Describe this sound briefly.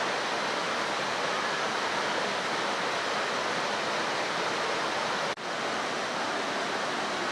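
Flash-flooded gully stream pouring down steeply over boulders and rubble.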